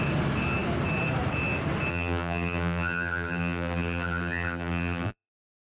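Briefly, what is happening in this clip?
Busy town street traffic and crowd noise.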